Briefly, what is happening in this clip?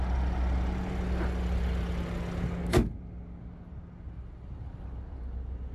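Mercedes-AMG C43's 3.0-litre twin-turbo V6 idling steadily with the hood open.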